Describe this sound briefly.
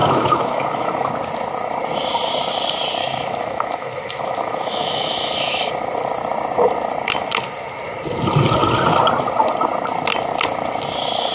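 A scuba diver breathing through a regulator underwater.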